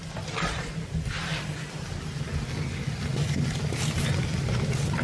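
Split firewood being fed into the firebox of a wood-burning cookstove: a few separate knocks and clunks of wood against the iron, over a low steady hum.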